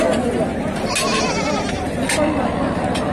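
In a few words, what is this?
sheep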